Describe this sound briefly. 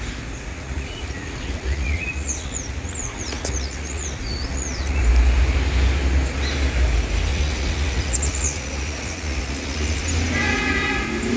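Outdoor park ambience.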